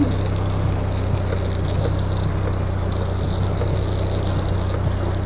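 A hose nozzle sprays a jet of water onto a car's windshield, giving a steady hiss over a steady low hum.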